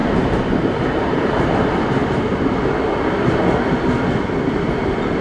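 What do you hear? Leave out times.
Long Island Rail Road electric commuter train passing through a street grade crossing.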